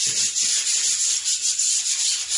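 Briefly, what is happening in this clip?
Sandpaper rubbed by hand in quick back-and-forth strokes over the painted steel top of a John Deere 54-inch mower deck, smoothing the rough, rusty patches so new primer and paint will hold.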